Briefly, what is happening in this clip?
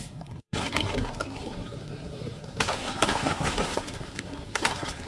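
Water sloshing and trickling in a bass boat's live well as a large largemouth bass is lowered in and handled.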